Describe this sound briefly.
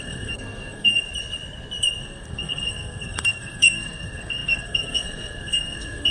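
Steady insect chirring.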